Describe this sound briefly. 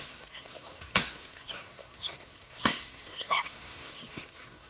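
Hunting dogs digging and scrabbling at a manicou (opossum) burrow in dirt and dry leaves: scattered scratches and knocks.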